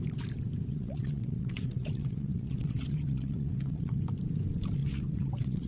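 Outrigger fishing boat's engine idling with a steady low rumble, with a few faint light ticks over it as the longline is handled.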